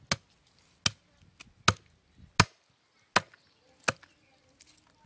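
Large curved chopper blade chopping raw chicken into pieces on a wooden log: seven sharp chops at an even pace, about one every three-quarters of a second.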